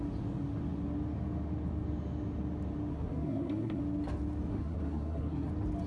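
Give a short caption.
Excavator's diesel engine and hydraulics running steadily under load, heard from inside the cab, with a constant droning tone. A few sharp knocks come as the bucket works into dirt and roots.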